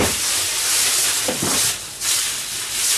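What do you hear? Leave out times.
Rustling of packaging and a few light knocks as food is rummaged through in a kitchen while someone searches for napa cabbage; the noise comes and goes in swells.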